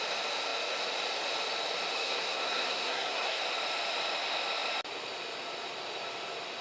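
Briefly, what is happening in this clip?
F-35A Lightning II's F135 turbofan jet engine running at taxi power: a steady high-pitched whine over a rushing roar.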